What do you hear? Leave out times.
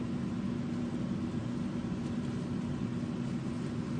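Steady mechanical hum of a kitchen appliance, with chicken pieces sizzling in a nonstick wok and a few light clicks of the spatula against the pan.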